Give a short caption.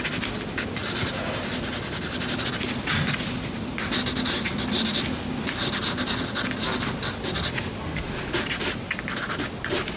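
Pencil scratching on paper in faint, quick shading strokes.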